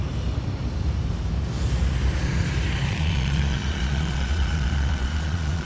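Airbus A320 jet airliner on approach, heard as a steady low rumble with wind buffeting the microphone. From about one and a half seconds in, a rushing hiss and a faint high engine whine rise over the rumble.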